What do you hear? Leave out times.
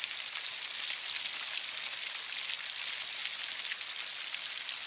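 Steady forest rain falling on leaves: an even, high hiss made of countless small drop ticks, without let-up.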